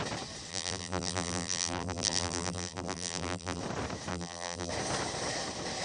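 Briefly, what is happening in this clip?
Wheels of an Indian Railways passenger coach running at speed over the track: a steady loud rumble and rattle, broken by irregular clacks and knocks from the rails.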